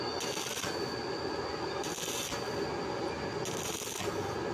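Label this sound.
welding arc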